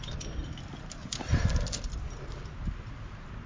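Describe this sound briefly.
Metal climbing gear, carabiners and quickdraws, clinking and jangling in scattered sharp clicks.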